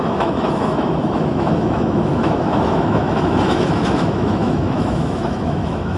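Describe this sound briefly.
R46 subway train pulling into an elevated station: wheels rumbling and clattering on the rails as the cars run past.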